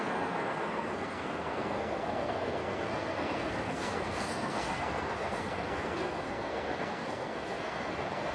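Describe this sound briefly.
Freight train cars rolling past close by, loud and steady, steel wheels running over the rails.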